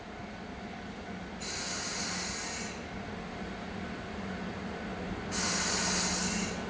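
Pair of EF64 electric locomotives hauling a freight train slowly in along the platform, with a steady low hum, and two bursts of hiss, each just over a second long, about one and a half and five and a half seconds in.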